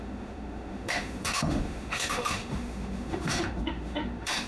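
Metal muffin tin clattering and scraping on a carpeted floor as a dog noses at it, working tennis balls out of the cups to get at treats underneath. Quiet for about the first second, then a run of sharp clanks and rattles.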